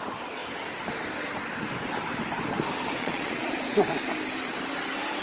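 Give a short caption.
Road traffic on a street.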